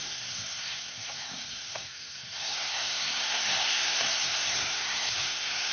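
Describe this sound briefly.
Rice frying in hot lard in a pot, sizzling as it is stirred with a wooden spoon.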